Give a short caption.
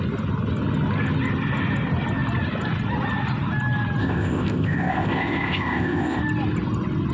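Open-field ambience: a steady low rush with short, slightly falling bird calls repeating in the distance.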